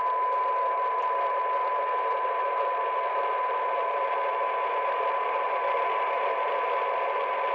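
A Sears Roadtalker 40 CB radio's speaker playing a steady 1 kHz test tone through heavy receiver hiss. The hiss is the sign of a test signal turned down near the receiver's sensitivity limit, around −100 dBm, and the tone stays audible under it.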